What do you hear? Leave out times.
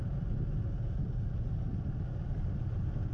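Steady low rumble of a moving road vehicle, with wind noise on the microphone.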